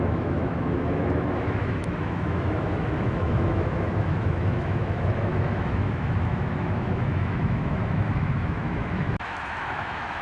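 Airliner engines running: a deep rumble with a faint steady hum under it. About nine seconds in it cuts off suddenly and is replaced by a quieter, higher hissing engine sound.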